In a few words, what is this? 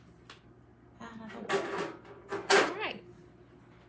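craft supplies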